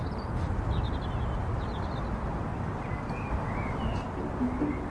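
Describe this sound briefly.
Outdoor park ambience: a steady background hiss with small birds chirping briefly now and then.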